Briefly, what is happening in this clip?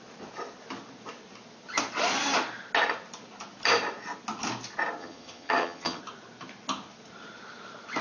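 Cordless screwdriver driving in the screws of a replacement LCD TV motherboard in about four short runs.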